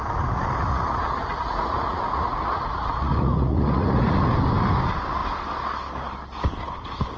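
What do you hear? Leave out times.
Skis running down a snow piste, with wind rushing over the action camera's microphone.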